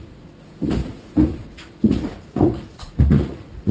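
A person's footsteps on a hard floor, a steady walking pace of about one step every 0.6 seconds.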